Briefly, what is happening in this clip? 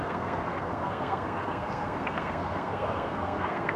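Shallow floodwater splashing and lapping as something moves through it.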